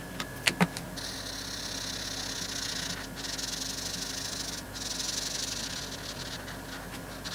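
Two sharp clicks just under a second in, then a felt-tip marker scrubbing across paper in steady colouring strokes, a continuous high hiss broken by two short pauses.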